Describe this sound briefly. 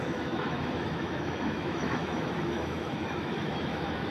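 Steady, loud drone of rooftop air-conditioning equipment running, a continuous mechanical rush with a faint steady hum.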